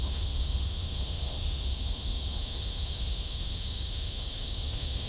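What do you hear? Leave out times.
Steady high-pitched chorus of insects, an even buzzing drone with no pauses, over a faint low rumble.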